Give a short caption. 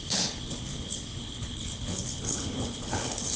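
Scissor points stabbing and scraping at the packing tape on a cardboard box.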